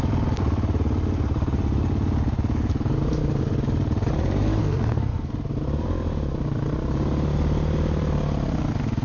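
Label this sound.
dirt bike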